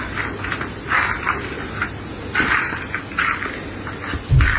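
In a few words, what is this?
clicks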